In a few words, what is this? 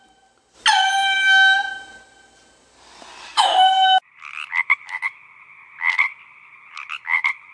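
lemur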